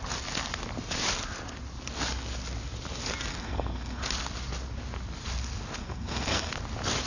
Soundscapes > Nature
A recording of me walking over twigs, leaves and branches outdoors.